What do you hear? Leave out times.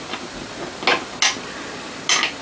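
Irregular metallic clicks and clinks of bolts and hardware being handled and fitted into the metal brackets under an office chair seat during assembly.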